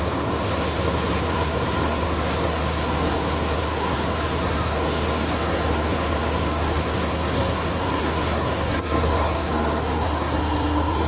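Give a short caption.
Single-engine light aircraft's engine and propeller droning steadily, heard from inside the cockpit.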